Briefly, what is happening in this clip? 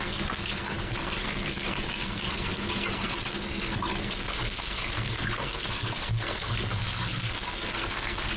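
Chicken karaage deep-frying in hot oil: a steady, dense sizzle and crackle of bubbling oil, with a faint steady low hum underneath.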